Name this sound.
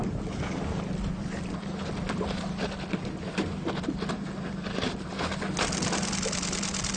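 windsurf board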